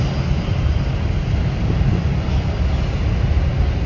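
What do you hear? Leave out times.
Engines of Fireboat 7, a catamaran fireboat, running under way as it pulls away, with a steady low rumble and churning water.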